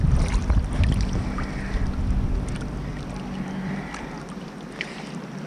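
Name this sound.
water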